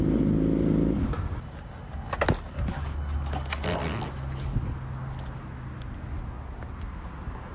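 Sport motorcycle engine idling loudly as the bike comes to a stop at the curb, then cut off about a second in. A few sharp clicks and knocks follow over a low steady rumble.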